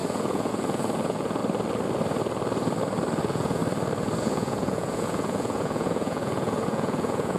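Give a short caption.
Eurocopter EC145 twin-turbine helicopter running with its main and tail rotors turning: a loud, steady rotor and engine noise with a thin high turbine whine over it.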